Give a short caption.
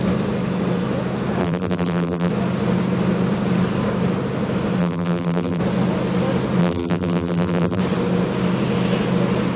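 A cacilheiro river ferry's diesel engines running steadily as the boat gets under way: a constant low, humming drone with no change in pitch.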